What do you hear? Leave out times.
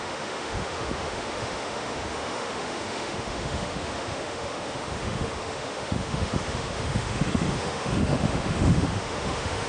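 Wind buffeting the camera microphone in uneven gusts over a steady rushing hiss.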